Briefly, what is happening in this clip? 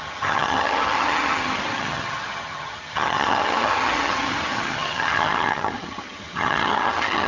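Mercedes-Benz X253 GLC300's 2.0-litre turbocharged four-cylinder engine revved in place from idle in about ten sharp throttle blips, the revs sliding back down after each, the last few coming in quicker succession. The exhaust is heard through an ECU tune made to give pops and crackles on the overrun.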